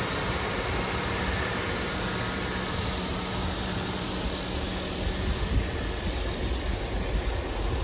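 Steady background noise with a faint low hum; a low rumble grows louder about two-thirds of the way in.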